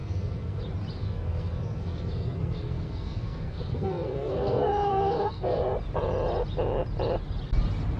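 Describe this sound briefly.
Birds chirping on and off over a steady low rumble, with short high chirps scattered throughout.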